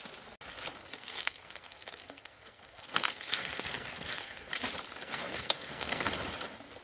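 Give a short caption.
Palm fronds rustling in irregular bursts as they are handled and laid over a bamboo roof frame for thatch.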